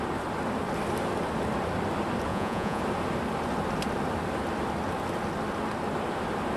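Steady road noise of a car driving at speed, heard from inside the cabin: tyre and engine rumble with wind and no changes in pitch.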